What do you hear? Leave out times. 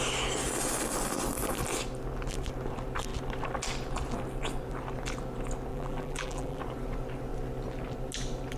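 Close-miked eating of instant noodles.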